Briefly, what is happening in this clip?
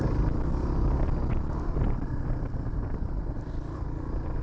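Dual-sport motorcycle engine running under varying throttle on a rough dirt trail, swelling louder several times as the rider opens it up and easing off between, with rumble from the bike and wind on the microphone.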